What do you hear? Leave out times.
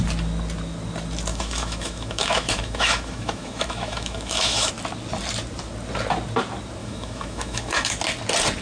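Foil and plastic wrapping of a trading-card pack crinkling and tearing as it is unwrapped by hand, in scattered crackles with short pauses between.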